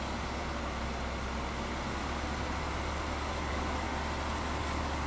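Heavy diesel machinery running steadily: a constant low engine drone under a dense even noise, with no distinct revs or knocks.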